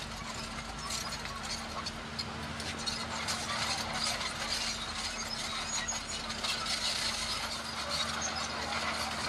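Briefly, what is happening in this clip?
Komatsu D31A crawler bulldozer's diesel engine running steadily under load, with a constant hum and the clatter of its steel tracks as it pushes soil.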